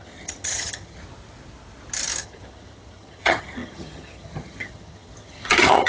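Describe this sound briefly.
Short bursts of clicking and scraping from a wrench working the battery terminal bolts.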